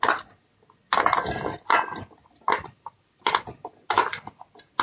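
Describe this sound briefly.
Chopped onion pieces dropping into an empty stainless-steel mixer-grinder jar as they are pushed off a plastic chopping board with a knife: a scatter of short, irregular knocks and scrapes.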